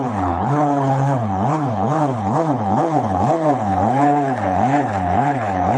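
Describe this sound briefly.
O.S. 120 nitro glow engine of a radio-controlled airboat running at speed, driving its air propeller.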